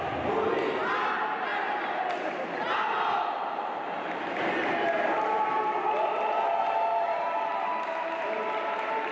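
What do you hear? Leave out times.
Cheerleading squad shouting a cheer in unison, many voices chanting together with crowd noise behind, and occasional thuds on the mat.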